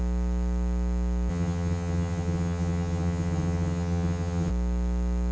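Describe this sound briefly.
Steady electrical mains hum with a ladder of overtones, strongest in the low bass, unchanging throughout; no speech or other sound is heard over it.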